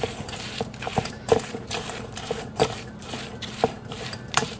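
Hands mixing a crumbly seitan, pea and chili filling by hand in a stainless steel bowl: soft, irregular squishes and light clicks, a few a second.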